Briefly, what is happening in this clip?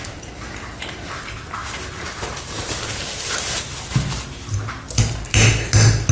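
Mealtime handling sounds: a paper napkin rustling against the mouth.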